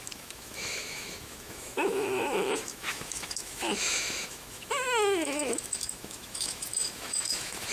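Great Dane puppies whining and grumbling as they play-wrestle: a few short whines, then a longer one that slides down in pitch about five seconds in, with breathy puffs between the calls.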